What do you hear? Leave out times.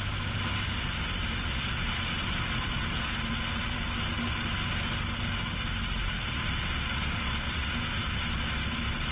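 Piper Pacer's engine and propeller running steadily in flight.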